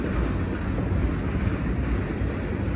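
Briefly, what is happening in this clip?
Mixed freight train's covered hoppers and tank cars rolling past on the rails, a steady rumble of wheels and cars with no locomotive in the sound.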